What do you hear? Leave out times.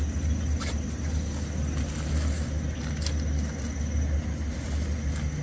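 A small engine running steadily with a low hum, with a few sharp clicks over it.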